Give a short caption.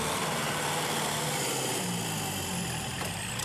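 Kubota tractor's diesel engine running steadily as it drives a rear-mounted rotary tiller through a field.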